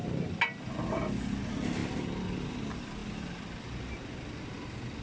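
Steady rumble of road traffic with vehicle engines running, and a single sharp click a little under half a second in.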